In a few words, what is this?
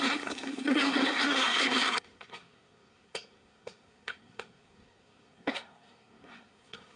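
knife chopping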